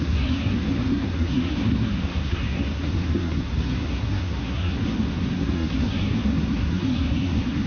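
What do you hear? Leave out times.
Woodland ambience.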